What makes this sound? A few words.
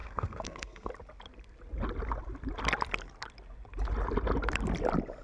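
scuba bubbles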